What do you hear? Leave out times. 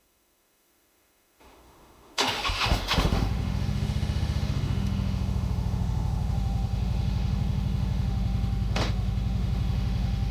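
Harley-Davidson Ultra Limited's V-twin engine starting.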